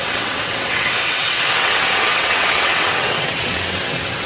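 CNC cutting torch burning through a steel beam: a loud, steady hiss.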